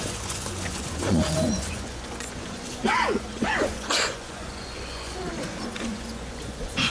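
Hushed crowd with a low steady background hum, broken by a few brief whining cries that slide up and down in pitch, and a short sharp sound about three and a half seconds in.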